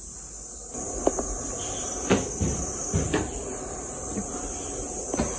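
Footsteps on stone, five or six irregular knocks about a second apart, over a steady high hiss that grows louder about half a second in.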